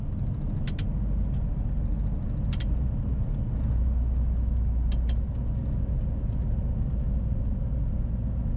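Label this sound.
truck engine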